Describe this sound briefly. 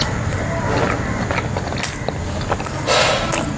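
A person chewing a mouthful of food eaten by hand, with scattered small mouth clicks and smacks.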